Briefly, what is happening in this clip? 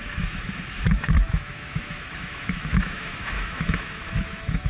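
Skis hissing and scraping steadily over packed snow on a fast downhill run, with several dull thumps as the skis hit bumps.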